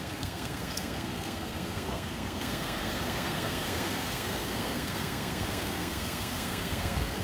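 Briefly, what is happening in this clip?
Hurricane rain pouring down and wind blowing hard through the trees in a steady rush.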